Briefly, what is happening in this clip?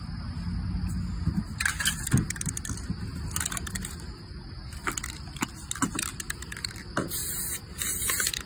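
Spray-paint art being worked by hand: a crumpled plastic bag rustling as it is dabbed on the wet paint.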